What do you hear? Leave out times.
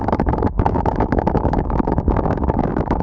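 Steady wind noise on an action camera's microphone, with the rumble of mountain-bike tyres rolling fast over a gravel road.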